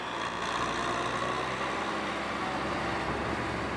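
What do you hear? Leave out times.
Kubota M6040SU tractor's diesel engine running steadily under load as it drags a rotary tiller through wet mud.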